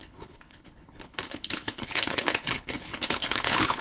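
A metallised anti-static shielding bag crinkling and crackling as it is pulled open by hand. It is quieter for the first second or so, then a dense run of crinkling lasts to the end.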